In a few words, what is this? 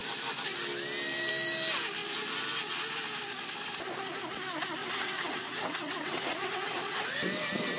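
angle grinder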